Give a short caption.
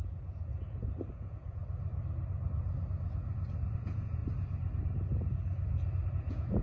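Pair of Class 68 diesel locomotives with Caterpillar V16 engines running as they approach and pass close by.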